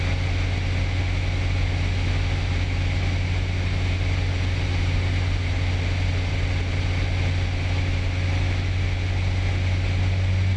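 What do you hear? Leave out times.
Light aircraft's piston engine and propeller running steadily in flight.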